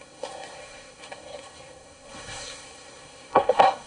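Hands handling a plastic camera enclosure, with faint rubbing and small clicks, then a short cluster of sharp plastic knocks near the end as the case is set down on the cutting mat.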